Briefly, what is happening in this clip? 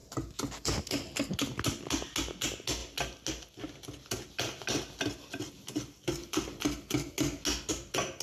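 Wire whisk beating thick waffle batter in a glass baking dish.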